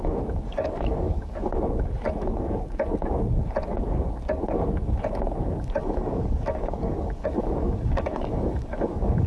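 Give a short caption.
Muffled, steady rumbling with frequent small knocks and rustles: the handling noise of a camera mounted on the suit of a person walking over sand.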